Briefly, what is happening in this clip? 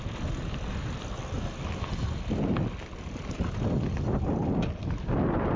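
Mountain bike riding downhill on a trail: wind buffeting the microphone over a steady rumble of tyres on dirt, with scattered clicks and rattles from the bike.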